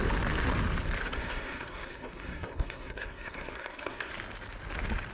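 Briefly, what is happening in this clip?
Wind rushing over the camera microphone with the rumble and rattle of a mountain bike's tyres and frame on a dirt freeride trail during a descent.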